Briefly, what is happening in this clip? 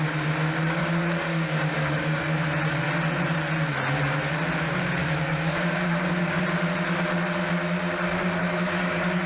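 Small U-807 quadcopter's motors and propellers buzzing, heard close up through its on-board 808 camera.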